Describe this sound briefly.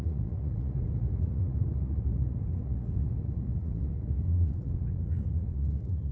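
Steady low rumble of a car's engine and tyres heard from inside the moving car's cabin.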